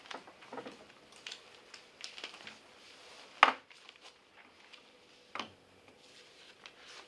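Sheets of paper being shuffled and handled on a table, with light rustling and scattered small knocks of objects on the desktop. One sharp knock about three seconds in is the loudest sound.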